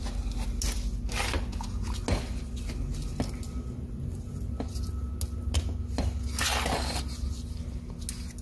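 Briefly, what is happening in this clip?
Irregular sharp small clicks and light handling noise as metal retaining clips are fitted onto port fuel injectors seated in a fuel rail, over a faint steady low hum.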